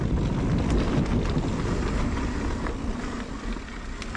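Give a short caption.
Mountain bike riding down a dirt trail.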